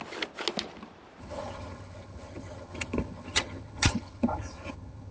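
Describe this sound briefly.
Sharp metallic clicks from handling a Luger P08 Artillery pistol, its magazine being seated and the action worked.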